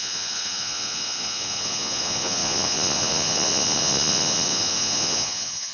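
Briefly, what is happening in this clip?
Handheld electric belt sander running at full speed.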